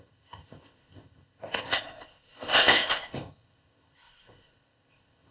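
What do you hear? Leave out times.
Metal camp cookware knocking and clattering against a steel lunch box as it is unpacked and set in place.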